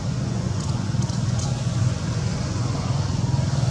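Steady low motor rumble, like a vehicle engine running, with a few faint clicks between one and two seconds in.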